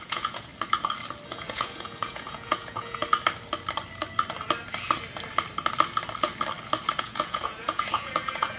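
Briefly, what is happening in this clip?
A spoon stirring coffee in a cup, clinking against its sides in a quick, irregular run of light taps.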